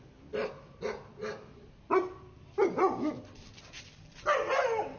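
German shepherd barking aggressively: about six short single barks, then a near-continuous run of barking near the end.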